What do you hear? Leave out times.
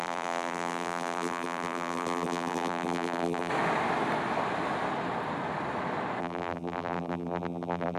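Road traffic passing close by.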